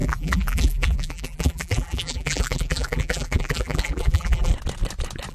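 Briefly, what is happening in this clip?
Fast ASMR mouth sounds and hand movements right at a microphone: a dense, rapid stream of clicks and crackles over an uneven low rumble from hands sweeping past the mic.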